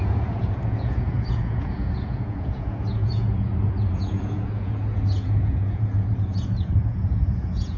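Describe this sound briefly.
Steady low engine rumble with small birds chirping repeatedly over it.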